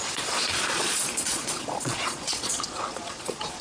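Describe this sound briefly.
Two people eating chicken vegetable soup with crackers.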